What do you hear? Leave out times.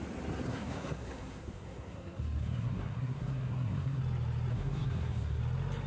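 Off-road 4x4's engine running at low revs while it crawls over rocks.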